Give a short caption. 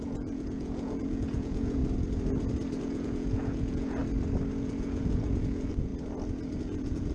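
Off-road motorcycle engine running at a fairly steady speed, its pitch holding nearly level, with wind buffeting the microphone.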